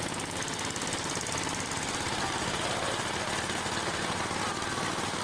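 Small river boat's engine running steadily, a loud, fast, even chugging beat.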